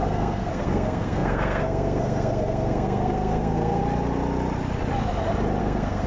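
Go-kart engine running hard, heard from the driver's seat. Its pitch climbs steadily for a few seconds as the kart accelerates, falls off about four and a half seconds in as the throttle is lifted, then holds steady.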